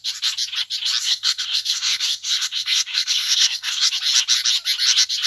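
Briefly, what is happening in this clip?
A dense chorus of frogs calling in rapid, overlapping pulses.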